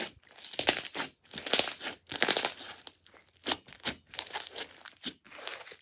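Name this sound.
slime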